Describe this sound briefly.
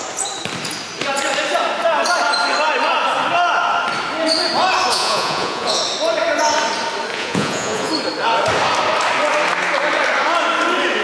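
Futsal match in an echoing sports hall: players calling out to each other, with the ball being kicked and bouncing on the court floor.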